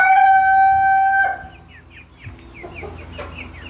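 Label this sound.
chicken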